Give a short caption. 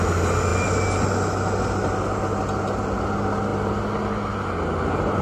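Heavy diesel earthmoving machinery working.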